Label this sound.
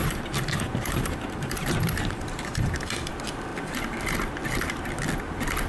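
hex driver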